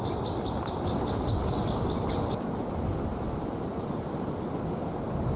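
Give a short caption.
Outdoor ambience: steady background noise.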